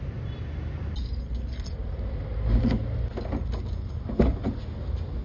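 Keys jangling with a few sharp clicks, over a low steady rumble.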